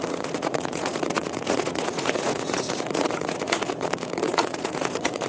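Plastic packaging and an anti-static bag crinkling and rustling as they are handled, with many small clicks and two sharper taps about four and four and a half seconds in.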